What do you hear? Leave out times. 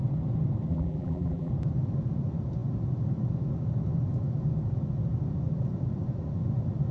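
Steady low rumble of a jet airliner in cruise flight, heard from inside the cabin: the even drone of engine and airflow noise.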